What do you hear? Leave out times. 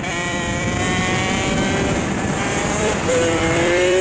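Motorcycle engine at racing speed, heard from on board with wind rushing past.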